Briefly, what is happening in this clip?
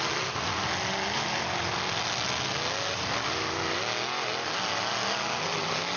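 Several V8 demolition derby cars revving hard at once, engine notes rising and falling over and over in a steady din, with body panels crunching as the cars ram each other.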